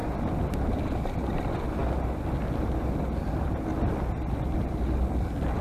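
Wind rushing over a camera microphone on a moving bicycle, with no windshield on the mic, giving a steady low rumble.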